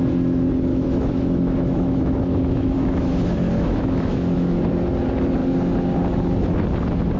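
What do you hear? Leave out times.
Motorboat under way at speed, its engine running with a steady tone under the rush of water spraying off the hull and wind on the microphone.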